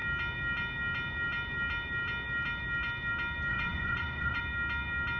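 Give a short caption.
Railroad grade-crossing bell dinging in a quick, steady rhythm over the low rumble of freight hopper cars rolling past.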